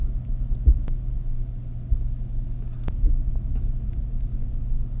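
A steady low rumble with a couple of faint sharp ticks.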